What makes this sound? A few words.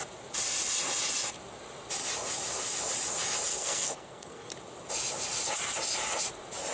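airbrush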